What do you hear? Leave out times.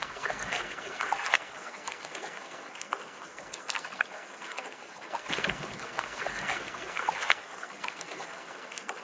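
Water lapping and trickling: a steady wash with many small, irregular splashes, as of small waves at a lake's edge.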